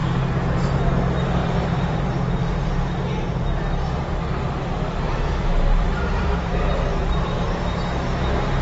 Place de Paris, Vaise - Lyon 9e, France - Cloche de lAnnonciation Lyon Vaise
Volée de cloche de l'église de l'Annociation, Vaise, Lyon 9e arrondissement
5 February 2018, 10:38